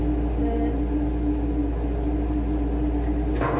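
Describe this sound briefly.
Steady hum of a running kitchen appliance motor.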